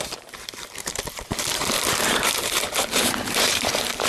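Paper rustling and crinkling as a cluster of paper flowers is pushed into a paper envelope pocket, starting after a near-quiet first second and a half and running on as a busy crackle of small ticks.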